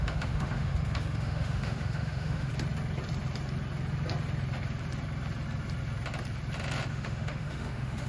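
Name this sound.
vehicle engine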